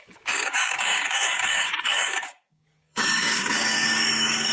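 Corded electric impact wrench hammering on the mower blade's centre bolt, run counterclockwise to loosen it. It comes in two bursts with a short break near the middle.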